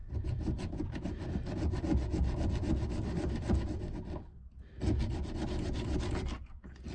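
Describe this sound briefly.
Hand file rasping back and forth on a welded bullet warded key held in a vise, in about four runs of quick strokes with short pauses between them. The file is taking down the weld so that it won't stop the key going in and out of the lock.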